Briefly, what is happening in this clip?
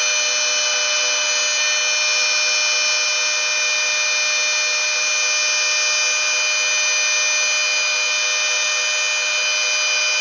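Four trim routers (Kobalt, Makita, Bauer and a cheap unbranded one) running together at top speed with no load, a loud, steady whine made of many high tones at once.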